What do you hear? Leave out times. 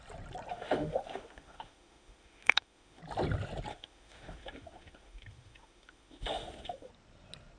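Underwater sound picked up through a camera housing.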